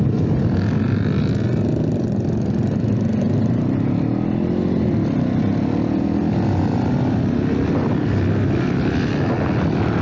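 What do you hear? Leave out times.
Kayo TT 140 pit bike's single-cylinder four-stroke engine heard from on board, running hard on a track. Its pitch rises again and again as it accelerates and falls back at each gear change or on closing the throttle into corners.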